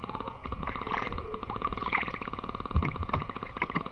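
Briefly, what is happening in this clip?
Water sloshing, splashing and dripping as a folding net shrimp trap is hauled up out of a pond.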